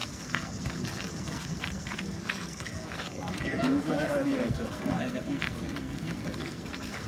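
Footsteps crunching steadily on a gravel-and-sand surface, with people's voices around them and a man saying a few words about halfway through.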